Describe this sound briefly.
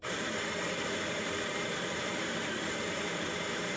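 Baratza Sette coffee grinder grinding beans.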